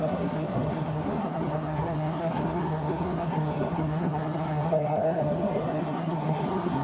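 Sanyo Electric Railway electric multiple unit running on the line: a steady rumble of wheels and running gear with a constant motor hum. Two brief higher tones come about five seconds apart, near the start and again about four and a half seconds in.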